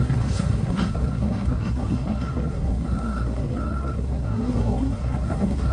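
Heavy truck diesel engine running with a steady low rumble, while a reversing alarm beeps at a single pitch, about one and a half beeps a second.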